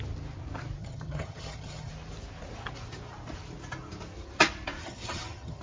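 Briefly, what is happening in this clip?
Light sharp clacks and taps of badminton rackets and shuttlecocks being handled on a concrete court.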